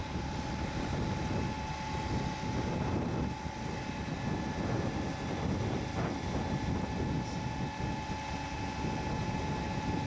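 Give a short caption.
Multilift truck's diesel engine running under load, driving its hydraulic lifting arm as it hoists a full sugar cane bin, with a steady whine over a low rumble.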